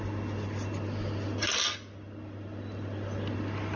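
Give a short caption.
Small hard plastic and metal parts being handled.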